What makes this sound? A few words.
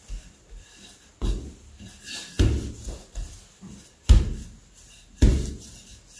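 rolling pin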